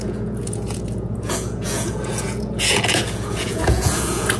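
Soft scraping and rustling of a fork working food on a plate, with a sharp click about three seconds in.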